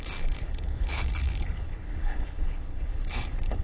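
Big-game fishing reels under heavy load from hooked bluefin tuna: three short hissing bursts of drag, with a sharp click near the end, over a steady low rumble.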